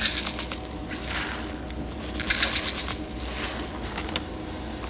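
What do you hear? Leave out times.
Restaurant kitchen food preparation: irregular bursts of crackling and rustling over a steady machine hum.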